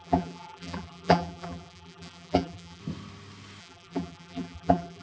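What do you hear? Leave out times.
Wooden spatula stirring and scraping food in a frying pan, with irregular sharp knocks against the pan, over a steady low hum.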